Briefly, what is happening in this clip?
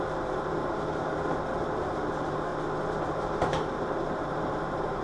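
Steady mechanical hum, with a few light clicks and taps as a wall light switch and its cover plate are handled.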